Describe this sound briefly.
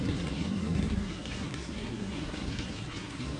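Heavy rain falling steadily, with dense splashing of drops.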